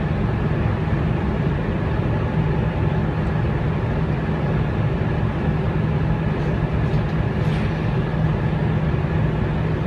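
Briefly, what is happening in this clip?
Scania K280UB bus with its 9.3-litre five-cylinder DC9 diesel running steadily under way, heard from inside the passenger cabin.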